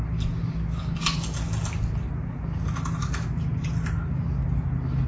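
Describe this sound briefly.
Crunchy potato-skin snack chips being bitten and chewed, irregular short crunches over a steady low hum.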